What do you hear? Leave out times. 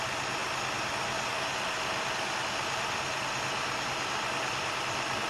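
Bucket truck's engine running steadily at idle.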